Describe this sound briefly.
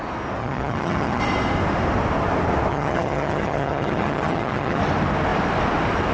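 Outdoor city street noise.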